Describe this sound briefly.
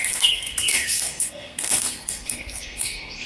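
Clear plastic cellophane wrap crinkling and rustling in irregular crackles as it is pulled and folded around a gift box.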